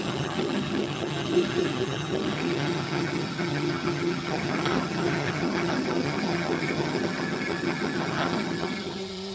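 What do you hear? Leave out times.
3D printer's stepper motors whirring in shifting, stepping tones as the print head moves while printing.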